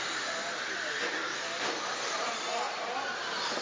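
Several radio-controlled dirt-oval race cars running in a pack, a steady whine of small electric motors and tyres on dirt. Voices sound in the background.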